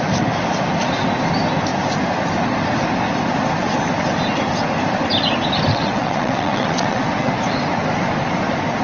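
Steady low rumble of a Class 47 diesel locomotive idling some way off. Over it come faint crunching footsteps on track ballast and a few bird chirps.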